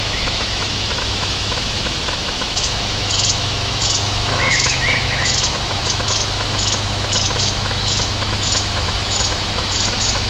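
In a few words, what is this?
insect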